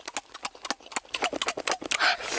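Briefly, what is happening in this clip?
Close, loud eating sounds: rapid wet lip-smacking and chewing clicks as roast chicken is bitten and pulled apart by hand.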